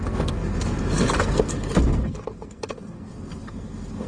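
Clinking and rustling of things being handled inside a car, busiest in the first two seconds, with a dull thump about two seconds in.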